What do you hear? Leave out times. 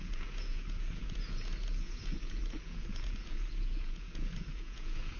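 Mountain bike rolling over a dirt trail: wind rumbling on the microphone, with the tyres and bike clattering and rattling over bumps.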